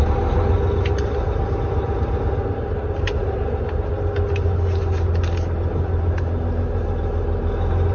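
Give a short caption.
Semi truck's diesel engine running steadily at low speed, heard inside the cab as the truck creeps forward, a deep continuous rumble.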